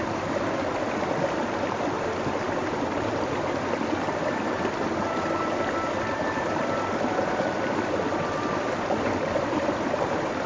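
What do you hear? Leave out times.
Shallow mountain stream rushing and splashing over rocks, a steady rush of water.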